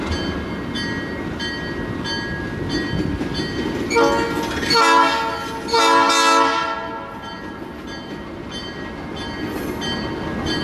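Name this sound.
train horn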